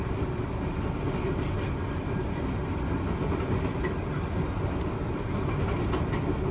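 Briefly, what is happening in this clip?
Inside an NYC Subway 1 train running at speed: steady rumble of steel wheels on rail with a rapid clatter of clicks over the track joints.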